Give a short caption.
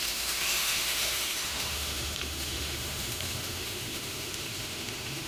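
Brinjal and potato pieces sizzling in oil in a nonstick kadai while being stir-fried, with the metal spatula scraping and tapping against the pan several times.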